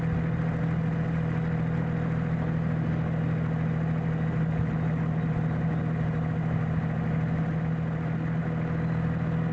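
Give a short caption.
Miniature ride-on locomotive's engine running at a steady pitch while the train travels along the track, a constant hum with no change in speed.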